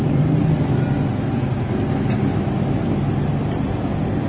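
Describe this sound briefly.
Steady low mechanical rumble with a faint hum, unchanging throughout.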